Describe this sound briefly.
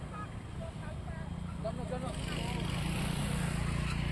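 Road traffic passing close by: engines of scooters, cars and trucks over a steady road noise, with people's voices in the background.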